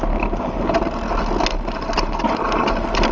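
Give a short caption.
A mountain bike rattling and clattering down a rough, rocky dirt trail, heard through a mounted action camera: a dense run of knocks, with a rapid mechanical buzz that swells and fades and a steady low rumble underneath.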